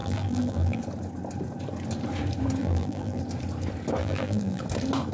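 A pot of stew simmering on the stove, bubbling softly, with light plops and patters as sliced radishes are dropped into the broth near the start.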